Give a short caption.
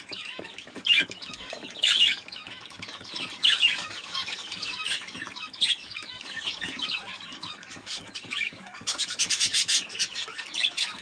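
A brood of young Pekin bantam chicks calling busily in short high cheeps.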